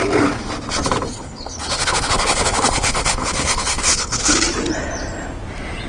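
A wooden pizza peel scraping and rasping across the baking stone of an Ooni Koda 12 gas pizza oven as a pizza is launched, strongest for about two seconds in the middle. Birds chirp briefly.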